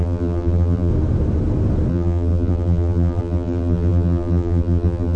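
Twin-turbo Audi R8 V10 at a sustained speed of around 285 km/h, heard from inside the cabin: a steady, dense drone of engine, tyre and wind noise, heaviest in the low end.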